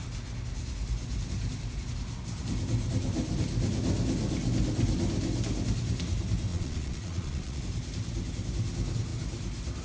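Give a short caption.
Felt-tip marker pen rubbing back and forth across paper as an area of a drawing is coloured in, with a few brief pauses between strokes.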